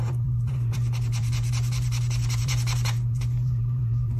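A marker scribbling quickly back and forth on paper, colouring in a shape. The scribbling stops about three seconds in, over a steady low hum.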